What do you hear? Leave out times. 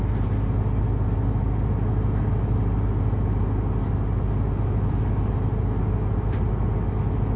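Excursion boat's engine running steadily, a low even hum.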